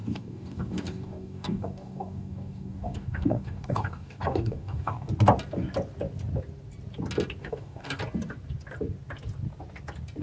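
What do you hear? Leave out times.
Irregular clicks, taps and knocks of fishing gear being handled in a small boat, over a faint low hum.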